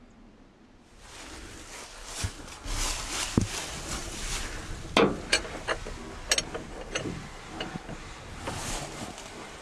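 Scattered metal clanks and knocks as someone works among the pipes on the underside of an old Kirovets K-700A tractor, over a steady rushing noise that comes in about a second in.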